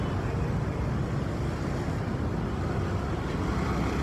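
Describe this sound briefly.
Steady city traffic noise: the engines of cars and motorbikes in heavy road traffic, a continuous low rumble with no single sound standing out.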